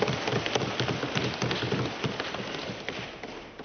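Assembly members applauding, a dense irregular patter of claps and thumps that slowly dies down.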